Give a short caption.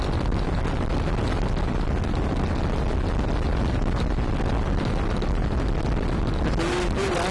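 Loud, steady wind noise on the microphone of a motorcycle riding at speed, with the bike's engine and road noise underneath.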